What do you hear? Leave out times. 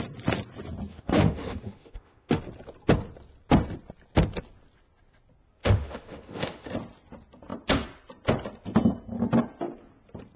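Irregular knocks and bangs on wooden cabinet framing, with scraping and rustling between them: cabinet demolition under a kitchen sink.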